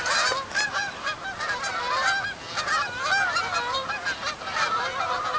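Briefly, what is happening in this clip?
A large flock of Canada geese honking, with many calls overlapping in a continuous chorus.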